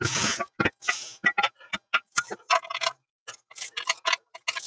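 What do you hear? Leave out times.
Irregular clicks, taps and short scrapes of a steel bed-frame rail and its hardware being handled and fitted together by hand.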